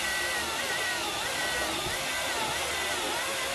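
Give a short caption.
Cordless Milwaukee chainsaws cutting through logs: a high electric motor whine with chain noise. The pitch dips again and again as the chain bites into the wood and the motor slows under load.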